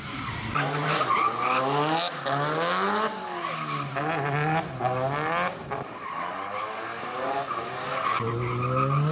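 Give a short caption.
Turbocharged Nissan Silvia S14 drifting on a wet skid pad.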